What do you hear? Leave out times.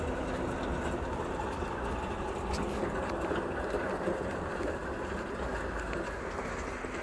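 Olive-green Russian off-road truck driving over a rough gravel track, heard from its open cargo bed: the engine runs steadily under a constant rattle and clatter of the body and metal railings.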